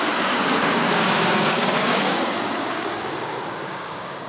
Ringway Road
Gates, airport 23R, cars